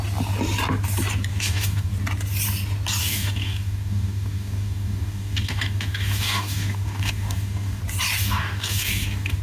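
Photobook pages being turned and handled: paper rustling and sliding in several short bursts, over a steady low hum.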